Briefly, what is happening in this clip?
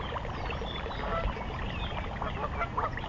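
Wind rumbling on the microphone.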